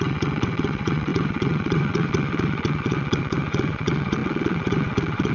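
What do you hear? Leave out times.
TVS Suzuki Max 100 R's two-stroke single-cylinder engine idling steadily.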